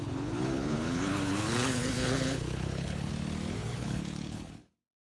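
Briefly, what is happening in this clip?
Dirt bike engines running and revving, the pitch rising and falling repeatedly as the throttle is worked.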